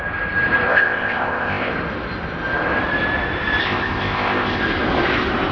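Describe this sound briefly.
Boeing 767-300's twin jet engines on landing approach.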